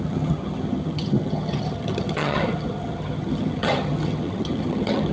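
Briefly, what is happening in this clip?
A small knife cutting a woody cordyline cane into short pieces, giving about eight irregular sharp cracks and knocks as the blade goes through the stem.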